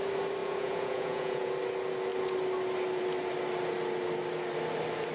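Kintetsu 1259 series electric train running, its Hitachi GTO-VVVF inverter giving a steady whine that drifts slowly lower, over the rumble of the train running on the track. A lower tone joins near the end.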